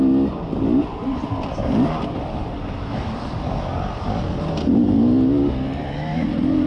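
Beta enduro motorcycle engine revving up and dropping back again and again as the bike is ridden hard over dirt jumps and turns, with a rough rumble from the ride.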